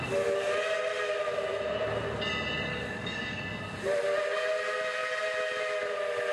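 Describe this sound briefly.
Chime steam whistle on ex-Southern Railway #154, a 2-8-0 steam locomotive, blowing several long blasts separated by short breaks. Steam hiss and running noise fill the gaps.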